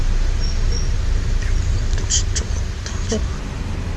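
Soft scratching and rustling of fingers rubbing a small kitten's fur and cheeks, over a low rumble of handling noise, with a few faint clicks about two and a half seconds in.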